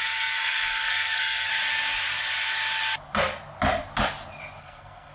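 Cordless handheld vacuum cleaner running with a steady whooshing whine, cutting off suddenly about three seconds in. Then three short thumps about half a second apart as a cushion is handled and set back on the sofa.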